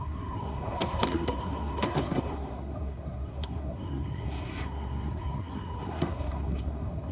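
Small electric drive motor of a TRX-4 RC crawler whining steadily as it slowly reverses a boat trailer, with a few sharp clicks and ticks.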